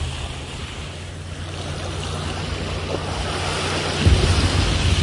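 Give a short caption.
Small waves lapping and washing onto a sandy shore.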